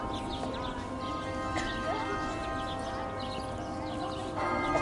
Peter and Paul Fortress, Saint-Petersburg, Russia - On the Peter and Paul Cathedral square
SPb Sound Map project
Recording from SPb Sound Museum collection
21 March 2015, 11:50